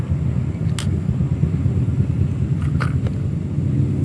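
A steady low rumble, with a few faint clicks about a second in and again about three seconds in.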